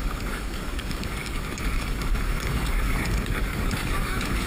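Muffled rumble of wind and movement on a rider's GoPro microphone as the horse moves over grass, with faint scattered knocks and clicks from the hooves and tack that grow a little louder about two seconds in.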